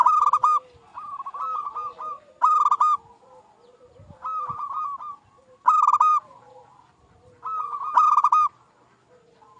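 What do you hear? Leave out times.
Zebra dove (perkutut) singing.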